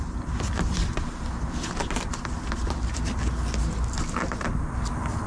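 Curtain fabric rustling, with small scattered crackles and clicks as a blackout curtain is pressed onto a Velcro strip along the van ceiling, a few sharper ones about four and a half seconds in. A low steady hum runs underneath.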